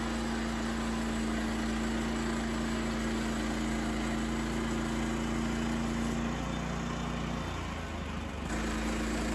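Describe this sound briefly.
Petrol engine of a Frontier OS27 portable band sawmill running steadily under a constant throttle, driving the band blade.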